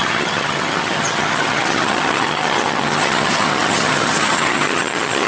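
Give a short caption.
Diesel-electric locomotive hauling passenger coaches, approaching: the engine and the wheels on the rails grow gradually louder.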